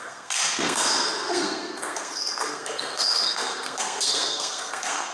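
Table tennis ball being hit back and forth in a rally: a run of sharp clicks off the rackets and the table, each with a short high ping, starting about half a second in.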